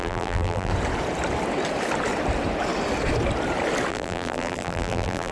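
Steady rush of a fast-flowing river current, an even wash of moving water with a low rumble underneath.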